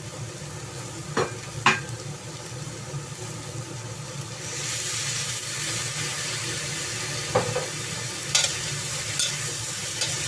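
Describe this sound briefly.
Oil sizzling in a wok as garlic, onion and chunks of opo (bottle gourd) are stir-fried, with frequent sharp clicks and scrapes of the utensil against the pan.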